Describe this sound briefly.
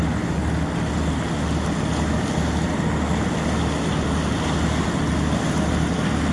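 Meteor hydrofoil passenger ship running at speed on its foils, a low engine rumble under the rush of water and waves, with wind on the microphone.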